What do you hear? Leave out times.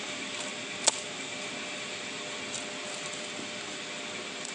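Fire crackling in a steel fire pit: scattered sharp pops and snaps at irregular moments.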